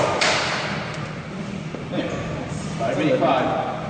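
A single sharp thump about half a second in, with a short echo in a large room, followed by indistinct men's voices.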